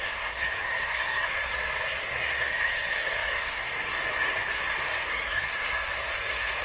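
Radio-controlled truck's electric motor and gears whining steadily at a high pitch that drifts slightly.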